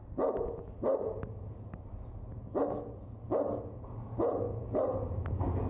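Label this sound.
dog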